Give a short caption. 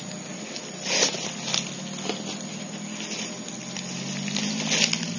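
Knife scraping and tapping on a small fish on a wooden tree stump as it is cleaned: a few short, irregular scrapes.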